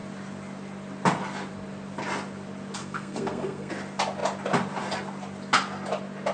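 A long-handled spoon scraping and knocking against the side of a large metal pot while stirring nearly cooked biryani rice, in irregular scrapes and clinks, the sharpest knock about half a second in. A steady low hum runs underneath.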